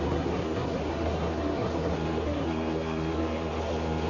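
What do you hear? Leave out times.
Cessna 172's four-cylinder Lycoming engine and propeller running steadily at takeoff power, heard from inside the cabin, during the takeoff and climb-out.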